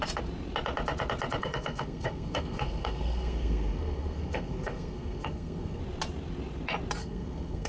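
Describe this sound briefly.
Chef's knife slicing garlic cloves on an end-grain wooden cutting board.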